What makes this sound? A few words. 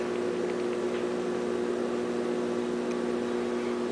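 cat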